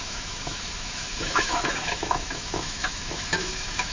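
Chicken pieces sizzling in hot oil with fried onion and ginger-garlic in a metal wok, stirred with a metal slotted spoon, its scrapes and clinks against the pan coming several times over the steady sizzle.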